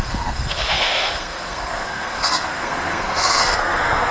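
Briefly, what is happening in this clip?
A young wild goat kid bleating several times in short, high calls, the calls of a kid that has lost its herd.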